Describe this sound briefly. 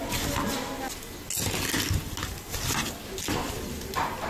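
Gloved hand mixing oily, spice-coated cucumber pieces in a bowl: faint squelching and plastic rustling.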